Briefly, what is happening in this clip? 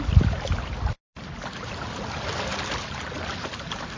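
Outdoor wind noise on a phone microphone.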